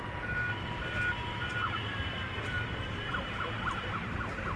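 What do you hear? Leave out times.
Emergency vehicle siren sounding in repeating dashed tones.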